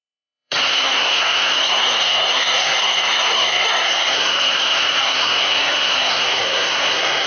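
Silence for about a second, then forest ambience: a steady, even insect drone at one high pitch over a light hiss. A quick run of very high bird chirps comes in a couple of seconds after the sound returns.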